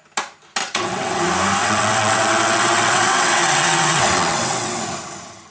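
Countertop blender mixing a fruit smoothie with added protein powder: a few clicks as the side knob is turned, then the motor runs steadily for about four seconds and winds down near the end.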